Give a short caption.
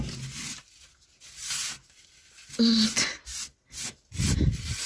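Scraping and rubbing as wood-stove ash and cinders are swept up off the concrete floor of the ash pit, broken by a few short knocks.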